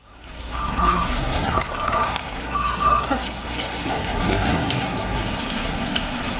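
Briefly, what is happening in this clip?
Bobcat skid-steer loader's engine running with its reversing alarm beeping in runs of even, steady beeps as the machine backs up, starting and stopping several times.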